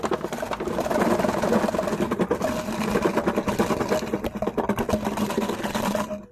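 Plastic surprise-egg capsules and small plastic toy cars pouring out of clear plastic jars and clattering onto a table in a dense, continuous rattle that stops suddenly about six seconds in.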